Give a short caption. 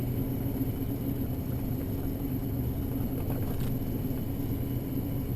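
Combine harvester running while shelling corn, a steady low drone of engine and threshing machinery heard from inside the cab.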